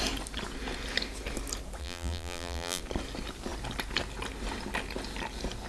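Close-miked chewing of a mouthful of crab salad (crab sticks, egg, corn and mayonnaise): soft wet mouth clicks and small crunches, irregular and quiet.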